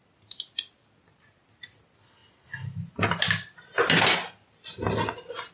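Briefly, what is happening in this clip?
Clicks, knocks and clatter of a small mains transformer and its wires being handled and set down on a workbench.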